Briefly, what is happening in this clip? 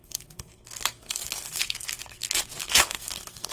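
Foil wrappers of Panini Hoops basketball card packs being torn open and crinkled by hand, in repeated irregular bursts of crackling.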